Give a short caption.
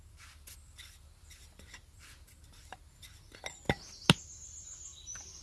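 A thin wooden rolling pin clicking and tapping against a wooden board as flatbread dough is rolled out.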